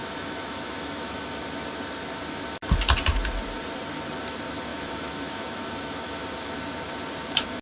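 Computer keyboard keys pressed: a quick run of several clicks about two and a half seconds in and another click near the end, over a steady background hiss.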